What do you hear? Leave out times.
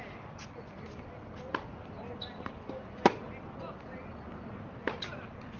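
Tennis rally on a hard court: sharp pops of the ball off racket strings and the ball bouncing on the court.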